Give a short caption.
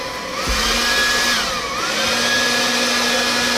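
Hair dryer with a narrow 3D-printed nozzle, run on its low setting, blowing wet acrylic paint across a canvas.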